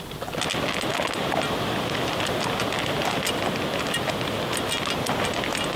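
Dog eating dry kibble from a stainless steel bowl: a quick, irregular run of crunches and clicks, loudest about half a second in.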